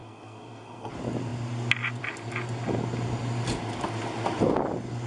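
Steady low machine hum, with a few light clicks and a short rustle about four and a half seconds in.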